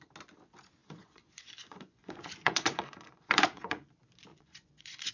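Clear plastic packaging crinkling and crackling as it is handled, in irregular bursts, with a few louder crackles about three, three and a half, and five seconds in.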